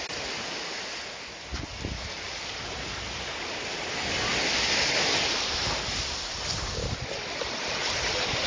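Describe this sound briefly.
Small waves breaking and washing up a sandy shore.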